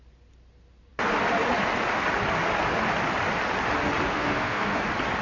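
Audience applause from a recording played back through an embedded YouTube video. It starts suddenly about a second in after near silence, runs steady, and cuts off abruptly at the end.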